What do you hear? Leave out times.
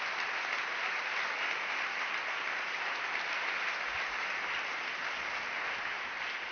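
Audience applauding steadily.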